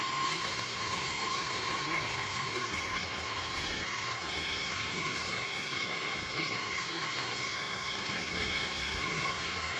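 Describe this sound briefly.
Electric belt sander running steadily on a rough-cut, fairly green wooden plank, being pushed along the board to smooth it: a steady motor whine over the hiss of the belt on the wood.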